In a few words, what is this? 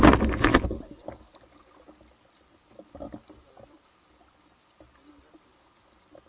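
boat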